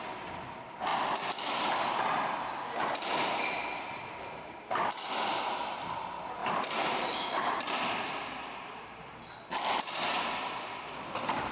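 Racquetball rally in an enclosed court: the ball cracking off racquets and walls every second or so, each hit echoing around the court, with short high squeaks of sneakers on the hardwood floor.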